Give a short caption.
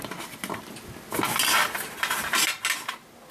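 Wire coat-hanger prongs scraping and clinking against a tin-can hobo stove as they are pushed through its holes and twisted into place.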